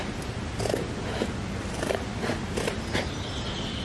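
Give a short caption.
Metal scissors snipping through a thin plastic mirror sheet: a string of short, sharp, irregularly spaced snips and crackles.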